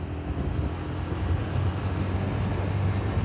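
Motorcycle engine running steadily at cruising speed with wind and road noise, growing a little louder partway through and breaking off abruptly just before the end.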